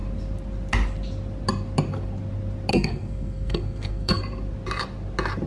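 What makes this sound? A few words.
spoon and bowl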